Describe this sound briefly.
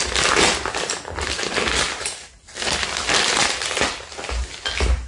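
Clear plastic parts bags crinkling and rustling as they are handled and unpacked, in uneven spells with short pauses.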